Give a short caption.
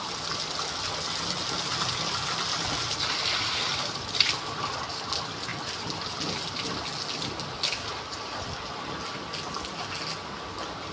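Water running from a garden hose, its stream splashing onto a concrete floor and wall.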